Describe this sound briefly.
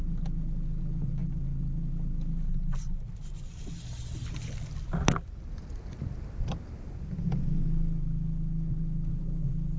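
Steady low hum of an electric bow-mounted trolling motor running.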